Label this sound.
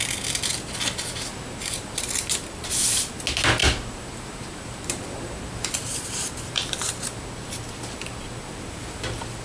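scissors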